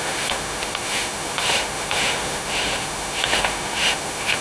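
Handling of a fishing rod and reel while playing a hooked fish: a few sharp, scattered clicks and soft rustles over a faint hiss.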